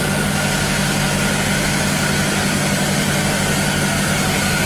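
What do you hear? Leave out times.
Handheld hair dryer running steadily on its fan motor, a constant blowing hum, while being worked through long hair.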